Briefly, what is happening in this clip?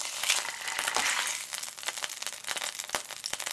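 Block of beef round searing in hot lard in a frying pan: steady sizzling with constant small pops and spits.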